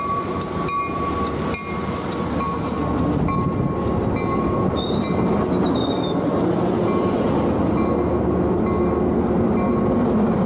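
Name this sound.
train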